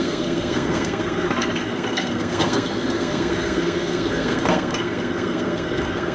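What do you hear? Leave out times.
Honing machine running steadily while a part is stroked back and forth on its spinning mandrel to hone a bore to size, with a few light metallic clicks.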